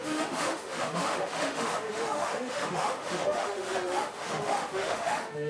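Rhythmic rasping strokes of wood being worked by hand, about three to four strokes a second, with a faint voice or tune under it.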